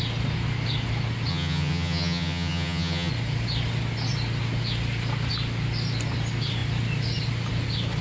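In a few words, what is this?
bird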